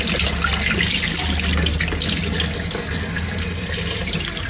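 Kitchen tap running onto hands and a soaked sea cucumber being rinsed over a basin of water, a steady splashing stream with small irregular splashes and drips.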